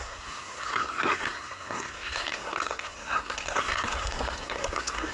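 Ground litter crackling and rustling as it is disturbed, in uneven bursts about once a second.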